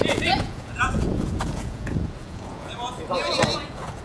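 Players calling out briefly during a small-sided football game on artificial turf, with a few scattered thuds of feet and ball.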